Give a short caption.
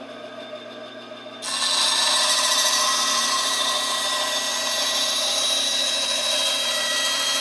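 Benchtop bandsaw running with a steady motor hum.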